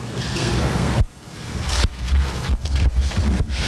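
Microphone handling noise: a loud low rumble with rustling, dipping briefly about a second in.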